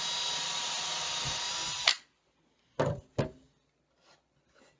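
Cordless drill running steadily with a high whine as it bores straight down into a pine strip, stopping abruptly about two seconds in. About a second later come two knocks close together as the drill is set down on the metal saw table.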